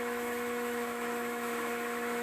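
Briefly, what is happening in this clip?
Commercial spice pulveriser grinding dried red chillies, its electric motor and blower running: a steady hum with constant tones over an even rushing of air and powder.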